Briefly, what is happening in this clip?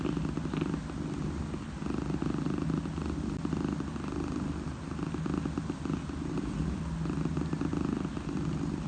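Domestic cat purring close up.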